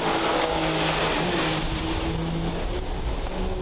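Jet ski engine running hard at speed, a steady engine note that rises slightly in pitch near the end.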